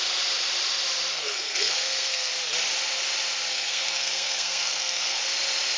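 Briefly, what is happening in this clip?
Angle grinder with an abrasive disc grinding the steel jaws of a monkey wrench: a steady motor whine over grinding hiss.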